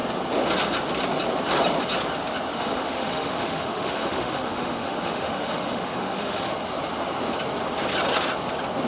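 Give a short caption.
Limited express Sonic electric train running at speed, heard from inside the passenger cabin: a steady rumble of wheels on rail with scattered clicks from the track.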